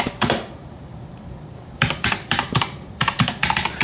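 Typing on a computer keyboard: quick runs of keystroke clicks, with a pause of just over a second before two more runs.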